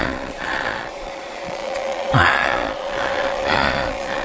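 A rider breathing hard inside a helmet, with three loud breaths about two and a half seconds in, near four seconds and just before the end. A steady hum runs underneath, and the motorcycle engine is not running.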